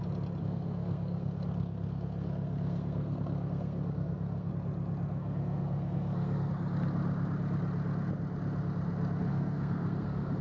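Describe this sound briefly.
Ford 800 tractor's four-cylinder engine idling steadily.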